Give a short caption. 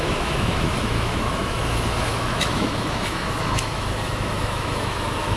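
Engine of a slowly moving vehicle running steadily, with road and wind noise.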